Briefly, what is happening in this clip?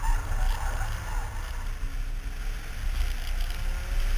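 BMW E30 318is four-cylinder engine running hard under load as the car is driven at speed through corners.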